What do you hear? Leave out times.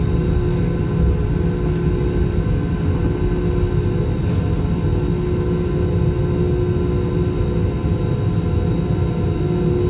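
Airbus A320's twin jet engines running at steady high thrust, heard from a window seat over the wing during the takeoff roll: a steady whine of several tones over a heavy low rumble.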